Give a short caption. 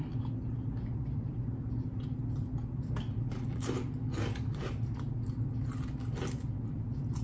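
Close-up chewing and crunching of kettle-cooked potato chips, sharp crisp crunches scattered through, over a steady low hum.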